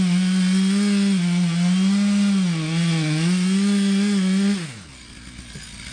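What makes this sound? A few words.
chainsaw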